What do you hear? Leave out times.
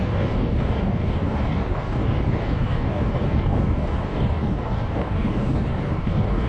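Loud, steady wind noise rumbling on the microphone of a camera carried on a moving bicycle.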